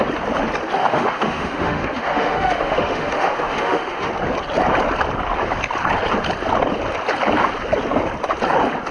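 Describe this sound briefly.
Kayak paddle strokes splashing through choppy sea water, mixed with wind on the microphone.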